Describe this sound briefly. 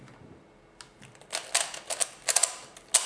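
F-II 3x3 speedcube being turned very fast: dense runs of plastic clicking as the layers snap round, in two long stretches.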